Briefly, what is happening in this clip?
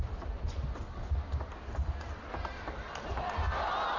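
Table tennis rally: the ball clicking sharply off bats and table in quick succession.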